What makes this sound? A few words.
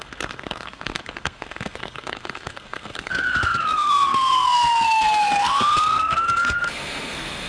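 rain, siren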